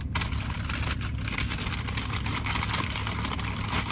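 Brown paper takeout bag rustling and crinkling as a hand rummages inside it, over the steady low hum of the car idling.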